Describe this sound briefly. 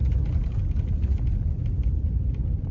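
Low rumble of a vehicle driving on a snow-covered road, heard from inside the cab.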